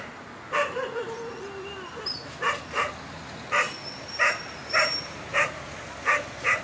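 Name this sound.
dog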